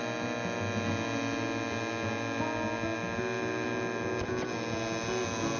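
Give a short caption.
Cordless portable air compressor (tire inflator) running steadily under load while it pumps up a car tire, a continuous hum with many overtones.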